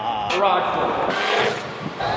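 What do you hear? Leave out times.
Traxxas RC monster truck's electric motor whining up and down in pitch as it is driven, with several sharp knocks as the truck strikes a metal rail and lands on concrete.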